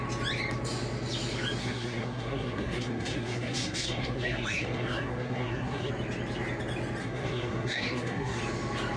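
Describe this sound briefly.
Caged cockatiels chirping and squawking in many short, quick calls, thick for the first two-thirds and thinning out after, over a steady low hum.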